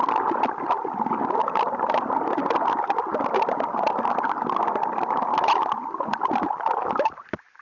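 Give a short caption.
Kayak paddling on the sea, with water splashing and rushing.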